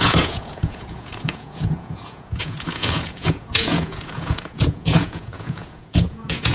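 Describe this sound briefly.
Fingers pressing, stretching and pulling apart a sticky fluffy slime, giving irregular crackles and sticky tearing snaps.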